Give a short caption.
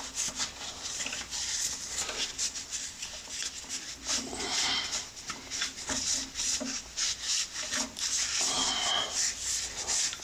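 Cloth rubbing and wiping over a motorcycle's front brake caliper and pistons wet with brake cleaner: faint, intermittent scrubbing and rustling, in short strokes with small pauses between them.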